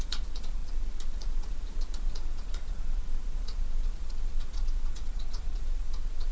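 Light, irregular clicks, two or three a second, over a steady low electrical hum.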